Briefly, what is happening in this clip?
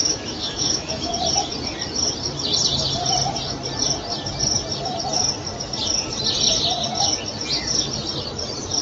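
Outdoor dawn ambience of insects and birds.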